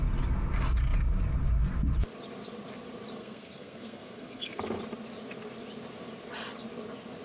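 Low rumbling noise for about two and a half seconds that cuts off abruptly. It gives way to faint outdoor ambience with scattered short, high chirps and a soft buzz.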